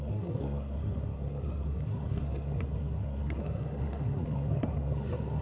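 A small engine runs steadily with a low, even hum, with a few faint ticks over it.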